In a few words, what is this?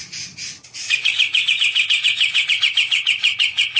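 songbird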